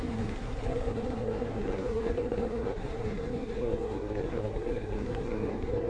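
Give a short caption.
Suzuki GSX-R 750 inline-four engine pulling through the gears.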